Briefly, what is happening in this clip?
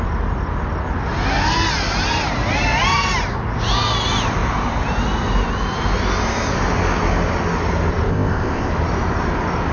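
Steady outdoor road-traffic noise.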